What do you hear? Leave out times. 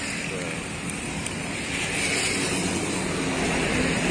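Road traffic running past.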